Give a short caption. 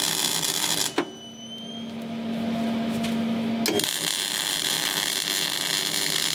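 MIG welding arc crackling on the steel hull plate in two runs.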